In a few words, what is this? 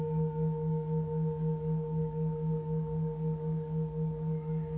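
singing bowl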